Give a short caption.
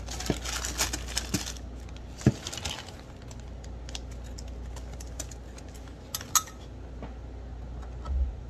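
Hands handling powdery ice, a plastic zip-top bag and a plastic tub: crinkling plastic and quick light clicks of ice.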